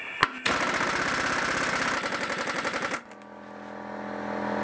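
Air impact wrench hammering rapidly on the crank pulley bolt of a Honda J35 V6 for about two and a half seconds, without breaking the bolt loose. It then stops, and a small home air compressor's motor starts and runs steadily, growing louder.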